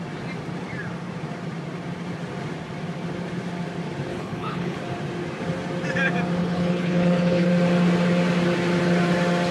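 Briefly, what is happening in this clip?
Steady engine drone and road noise heard from inside a car cabin at freeway speed.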